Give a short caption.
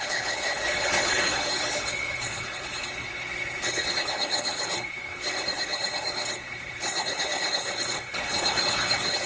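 Surface grinder's wheel grinding a magnetic parallel in repeated passes as the table reciprocates.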